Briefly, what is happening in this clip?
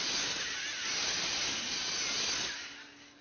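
Motor-driven Lego Technic gear train and scissor lift running with a rough, high whir.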